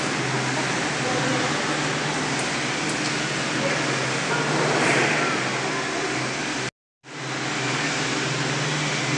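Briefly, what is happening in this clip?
Girak six-seater detachable gondola lift station running, a steady low mechanical hum with noise of the cabins moving through the station, and people's voices.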